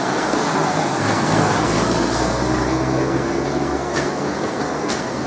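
Street traffic noise, with a vehicle's engine hum swelling as it passes about one and a half to three and a half seconds in, and a couple of sharp clicks near the end.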